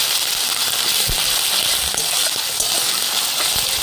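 Ginger, chilli and garlic paste sizzling in hot oil in a metal kadai as it is stirred. A metal spatula scrapes and knocks against the pan in irregular clicks over the steady frying hiss.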